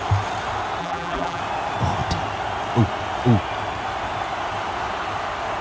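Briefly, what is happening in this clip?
Steady background hiss of outdoor ambience during a football game.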